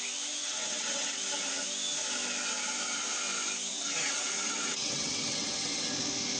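Angle grinder fitted with a chainsaw attachment running at full speed, its chain cutting into wood. The sound starts sharply and changes abruptly about four and a half seconds in.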